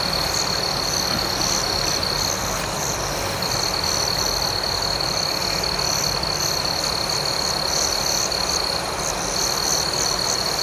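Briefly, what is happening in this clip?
Crickets chirping in chorus.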